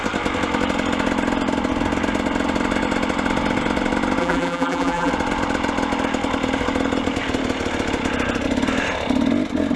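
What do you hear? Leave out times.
Dirt bike engine running at steady revs.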